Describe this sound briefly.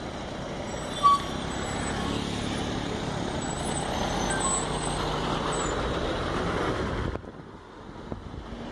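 Road traffic on a mountain hairpin bend: a bus's diesel engine running as it takes the bend, with motorcycles passing.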